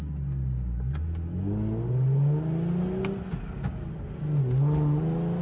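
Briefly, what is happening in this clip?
2017 Nissan 370Z's 3.7-litre V6 with test pipes and an Invidia Gemini cat-back exhaust, heard from inside the cabin.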